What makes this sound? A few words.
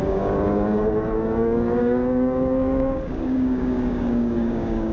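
motorcycle engine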